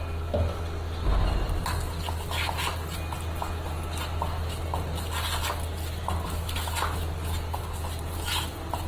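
Steel spoon stirring and scraping a thick, damp herbal-powder paste in a bowl: soft wet squishing with many light clicks of the spoon on the bowl, and a louder bump about a second in.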